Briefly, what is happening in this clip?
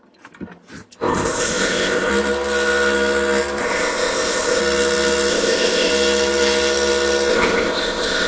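Scroll saw running and cutting thin plywood: a steady motor hum with the blade's rasp through the wood.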